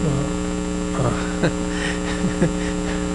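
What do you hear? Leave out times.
Steady electrical mains hum from the hall's sound system.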